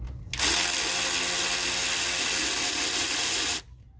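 Cordless electric ratchet whirring steadily as it spins a bolt on the engine's valve cover. It starts about half a second in and cuts off suddenly just before the end, after about three seconds of running.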